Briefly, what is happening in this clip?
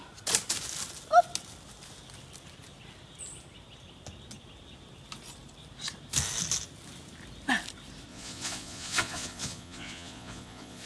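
Intermittent rustling and scraping of dry leaf litter and sticks as a snare is set by hand at the foot of a sapling, in a few short bursts.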